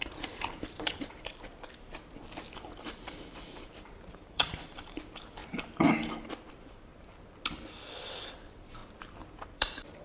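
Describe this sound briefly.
Close-miked chewing and wet mouth sounds of a person eating pork curry and rice.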